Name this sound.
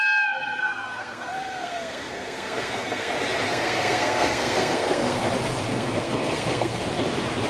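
freight train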